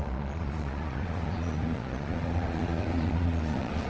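Road traffic passing: a steady low rumble of cars and motorbikes, with a vehicle's engine hum coming in about halfway through.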